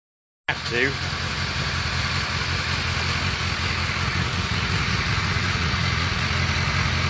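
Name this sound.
motorcycle engine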